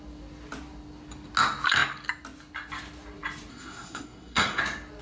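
Light clicks and knocks against a stainless steel stand-mixer bowl as egg whites are tipped into it: a sharp pair about a second in, softer ticks after, and another pair near the end.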